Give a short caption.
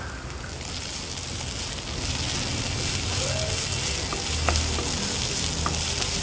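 Chopped onions with green chilli, coriander and curry leaves sizzling in hot oil in a pan while being stirred with a wooden spatula.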